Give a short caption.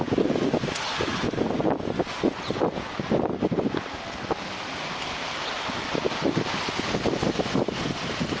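City street traffic: cars and a bus passing, a steady wash of road noise.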